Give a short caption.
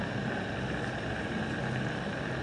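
Steady mechanical hum and hiss of dental surgical equipment running.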